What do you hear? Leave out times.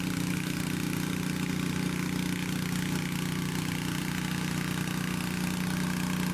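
Garden tractor's engine running steadily at a constant pitch under load as it drags a weight sled down a dirt pulling track.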